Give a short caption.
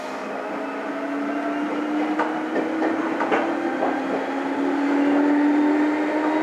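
Meitetsu electric commuter train heard from inside the carriage as it accelerates. Several whining tones from its traction motors climb steadily in pitch as it gathers speed, growing gradually louder, with a few sharp clacks of the wheels over rail joints.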